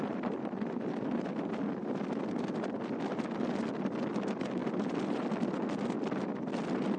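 Wind rushing over the microphone from a moving vehicle: a steady rush with fine crackling buffets, mixed with the vehicle's running noise.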